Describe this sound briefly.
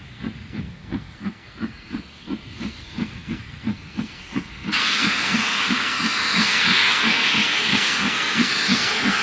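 Southern Railway Q class 0-6-0 steam locomotive No. 30541 working hard with a train.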